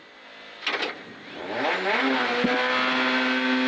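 Peugeot 208 VTi R2B rally car's four-cylinder engine, heard from inside the cabin, revved up about two seconds in and then held at steady high revs, ready for the launch off the start line. A sharp click partway through the held revs as first gear is selected.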